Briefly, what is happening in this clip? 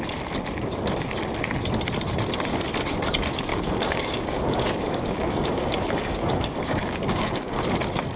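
Mountain bike riding fast down a dirt trail: tyres rumbling over dirt, rocks and roots and the bike rattling, mixed with heavy wind noise on the microphone.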